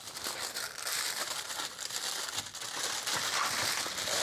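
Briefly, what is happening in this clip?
Blue paper surgical drape crinkling as it is unwrapped and unfolded.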